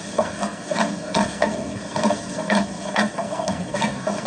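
Wooden spatula tapping and scraping against a non-stick kadhai while scrambled eggs are stirred: an irregular run of light knocks, about two or three a second, the sharpest at the start and near the end.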